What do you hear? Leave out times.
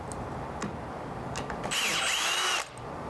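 Makita brushless cordless drill/driver backing the screws out of an old door strike plate in four short runs, the motor's pitch rising and falling within each run.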